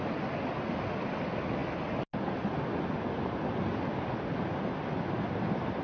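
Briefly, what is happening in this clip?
Fast-flowing river rushing steadily over rocks close by, a continuous noise of moving water.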